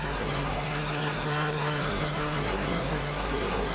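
Steady electrical mains hum with a light hiss, a constant low drone that does not change.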